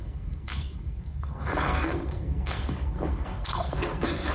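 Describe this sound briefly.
Close-miked eating: glass noodles slurped up from chopsticks, with chewing and crunching of spicy papaya salad in uneven bursts.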